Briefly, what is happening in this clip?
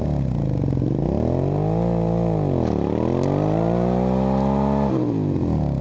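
Suzuki SV650 V-twin with an aftermarket Fuel Exhaust silencer, revving hard while doing a burnout.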